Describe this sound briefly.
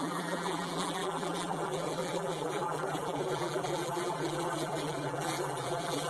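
A motor vehicle's engine running steadily.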